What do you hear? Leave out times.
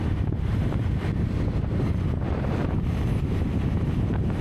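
Steady wind rush buffeting the microphone over the running engine and road noise of a motor scooter riding along at speed.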